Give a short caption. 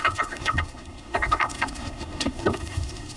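Paintbrush bristles scratching and dabbing on the steel of a stair stringer.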